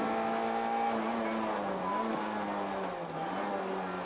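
Rally car engine heard from inside the cockpit, running hard with a steady note. Its pitch dips briefly about halfway through, then falls lower over the last second.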